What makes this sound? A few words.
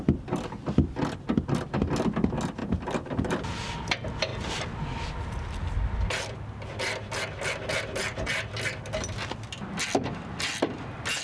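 sander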